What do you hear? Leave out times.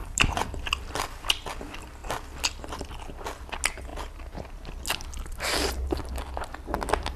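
Close-miked chewing of mouthfuls of rice and curry eaten by hand: frequent wet clicks and smacks, over a steady low hum.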